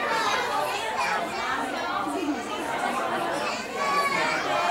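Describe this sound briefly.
Many overlapping voices of small children and adults chattering in a large room, with no single clear speaker.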